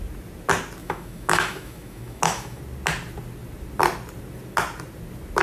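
Bubbles of a unicorn-shaped silicone pop-it fidget toy pressed in one at a time by finger, each giving a sharp pop, about one a second, with two close together near the end.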